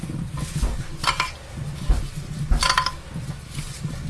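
Hands tossing oiled grape tomatoes in a glass baking dish: tomatoes shuffling and rolling against the glass, with three sharp clicks about a second and a half apart.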